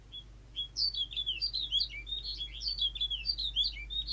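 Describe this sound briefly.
Snow bunting singing.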